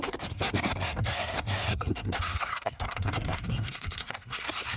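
Steel trowel and wooden float working wet cement plaster on a wall: repeated scraping and rubbing with many short clicks and taps of the trowel in the mortar.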